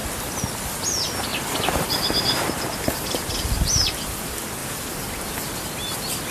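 Small birds calling: a few short, high whistles that slide down in pitch, and a brief run of rapid repeated notes about one and a half seconds in, over a faint steady background hiss of open air.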